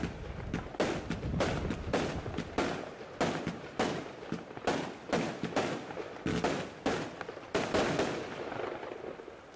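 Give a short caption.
Broekhoff "Fireworks University" compound firework cake firing shot after shot.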